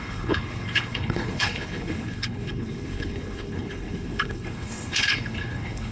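Scattered light metallic clicks and clinks of a socket and hand tools being handled under a car during an oil change, with a sharp knock about one and a half seconds in and a short cluster of clatter about five seconds in, over a steady low hum.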